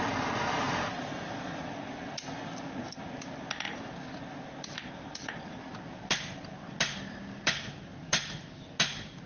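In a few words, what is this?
blacksmith hammer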